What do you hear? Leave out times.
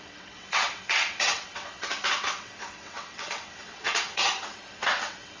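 Keys on a computer keyboard being pressed one at a time: a string of sharp, irregular clicks, some coming in quick pairs.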